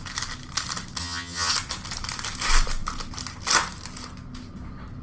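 Trading card pack wrappers crinkling and tearing as packs are opened and cards are handled, in irregular rustles with a few louder crackles in the middle.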